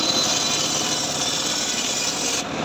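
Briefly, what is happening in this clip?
Homemade circular saw bench ripping a trembesi (rain tree) log lengthwise, the blade cutting through the green wood.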